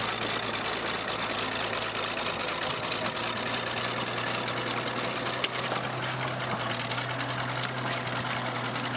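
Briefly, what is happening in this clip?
Bulldozer's diesel engine running steadily with a deep, even drone.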